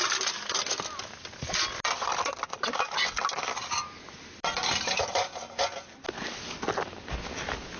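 VERNE folding camp table being unfolded by hand: its fold-out legs clack and click as they swing out and snap into place, with handling rustles between the clicks.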